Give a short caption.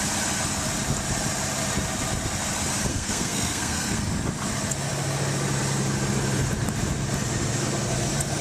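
1999 Ford F-350's Triton 6.8-litre V10 idling steadily, a low even hum. It is heard first from the cab.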